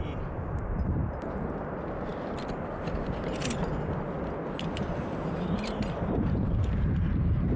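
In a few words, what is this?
wind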